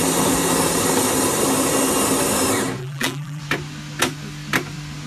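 Saeco Aulika bean-to-cup machine's built-in grinder grinding coffee beans for a short black, cutting off about two and a half seconds in. Four sharp clicks from the machine follow about half a second apart over a low hum.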